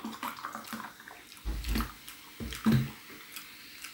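Carbonated soft drink poured from a plastic bottle into a glass, splashing and fizzing. About one and a half and two and a half seconds in come two dull thumps.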